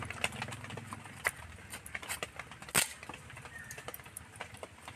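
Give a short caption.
Crab shell cracking and scraping against the steel edge of an upright fixed blade (boti) as the crab is cut and cleaned by hand: irregular sharp clicks and cracks.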